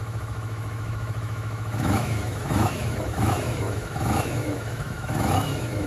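Kawasaki Ninja 400 (2014) parallel-twin engine idling, then revved with five quick throttle blips from about two seconds in, each rising in pitch and dropping back to idle.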